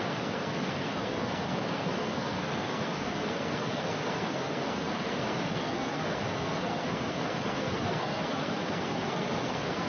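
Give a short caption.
Steady rush of cascading water, an even, unbroken wash of noise.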